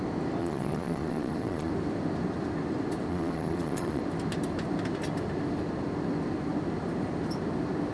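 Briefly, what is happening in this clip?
Steady cabin noise of an Airbus A321 in cruise, heard inside the cabin by a window seat: a deep, even rush of engine and airflow, with a few faint ticks late on.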